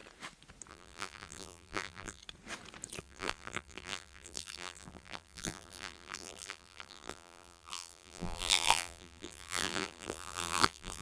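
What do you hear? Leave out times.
Close-miked chewing of pieces of juicy apple: a steady run of small crisp crunches and wet mouth clicks.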